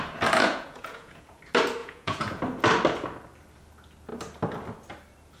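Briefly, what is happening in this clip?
Hard plastic clunks and scraping rattles, about seven over the span with short quiet gaps between, as a truck's plastic air cleaner housing is pried and worked loose with a screwdriver and lifted off.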